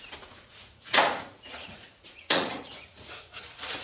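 Taped cardboard box flaps being pulled open: two sharp tearing rips, about a second in and again about two and a half seconds in, with quieter cardboard handling between.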